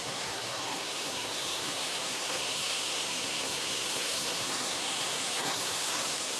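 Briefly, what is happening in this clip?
Steady sizzling hiss of sauce-basted pork spare ribs and rib tips cooking on a hot smoker grill grate, with a few light taps as the ribs are brushed.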